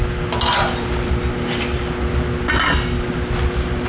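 A marking tool scraping in short strokes on a steel truck frame rail while the outline of a C-notch is traced, two brief scrapes about a second and about two and a half seconds in, over a steady faint hum.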